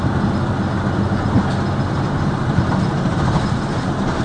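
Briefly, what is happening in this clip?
Diesel engine of a 2001 Hino KL-HU2PMEA city bus running steadily under way, heard from inside the cabin as a low, even drone with light rattles.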